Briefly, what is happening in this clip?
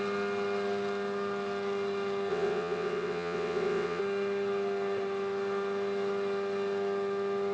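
Martin Jetpack's two-stroke V4 engine and twin ducted fans running steadily at hover power.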